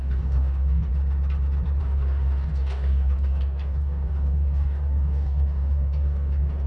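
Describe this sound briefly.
Engine of an old side-loader log truck idling steadily, a low even drone.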